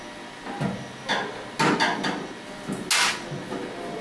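A screwdriver and screws knocking and clicking against a steel PC case as motherboard screws are undone: a scatter of light knocks, then one sharp click about three seconds in, the loudest.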